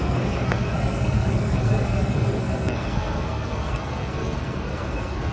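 Steady low rumble of airport apron noise with a faint steady high whine, typical of a parked jet airliner's auxiliary power unit at the gate, heard through the terminal glass.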